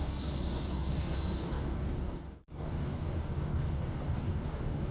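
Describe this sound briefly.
KiHa 40 diesel railcar running, heard from inside the car: a steady low diesel engine drone with the rumble of wheels on the rails.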